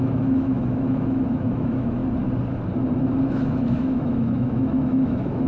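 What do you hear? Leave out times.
Steady low hum of a cargo ship's engine heard on board, over a constant rush of wind and sea.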